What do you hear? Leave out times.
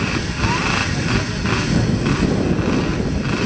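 Classic racing motorcycle engine running on a bike that is not moving, with the throttle blipped over and over.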